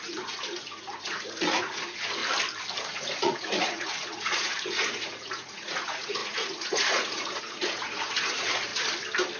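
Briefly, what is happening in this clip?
Water splashing and being poured in a bathtub while a dog is washed, with short splashes from hand-scrubbing and water poured from a cup over its coat.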